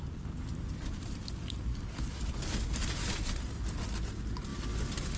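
Strong wind buffeting the ice-fishing tent and the microphone: a steady, heavy low rumble with a rustling haze over it.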